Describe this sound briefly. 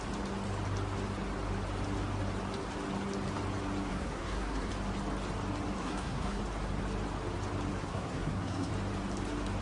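Steady rain.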